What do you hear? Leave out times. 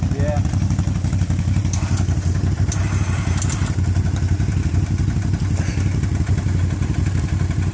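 An ATV engine running steadily at a constant speed, a low even hum with no revving.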